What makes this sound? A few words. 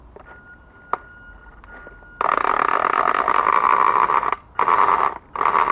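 RC truck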